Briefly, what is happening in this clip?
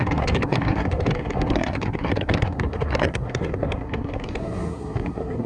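Wind buffeting the microphone: a loud, steady low rumble with rapid crackles throughout.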